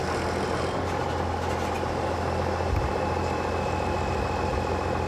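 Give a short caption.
Diesel engine of a John Deere cab tractor running steadily with a low, even hum.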